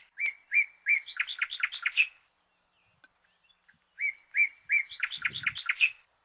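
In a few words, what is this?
bird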